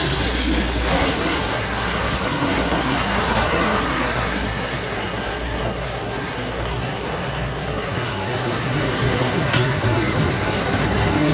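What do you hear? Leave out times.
Street traffic: vehicle engines rumbling past, swelling and fading.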